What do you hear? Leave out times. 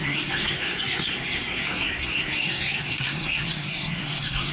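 Dawn chorus: many birds chirping and calling at once in a dense, continuous mass.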